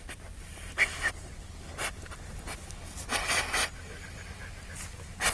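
A dog digging and sniffing at a hole in loose soil: faint, irregular scratching and snuffling in short bursts, the loudest about three seconds in and again near the end.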